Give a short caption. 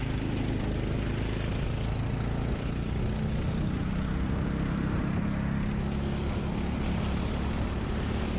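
Go-kart engine running at racing speed close to the microphone, its pitch rising and falling with the throttle through the corners and straights.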